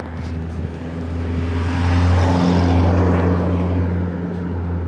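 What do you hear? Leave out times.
A motor vehicle passing on the street.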